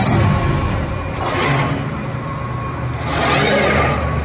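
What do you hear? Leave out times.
CNC press brake running with a steady low motor hum.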